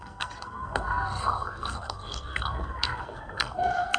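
People chewing as they eat chicken curry and rice by hand, with a few small clicks scattered through.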